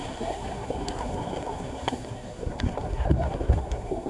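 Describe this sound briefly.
Underwater sound on a shallow scuba dive, muffled through a camera's waterproof housing.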